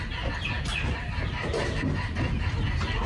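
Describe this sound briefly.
Caged young red junglefowl cockerels clucking and giving short calls.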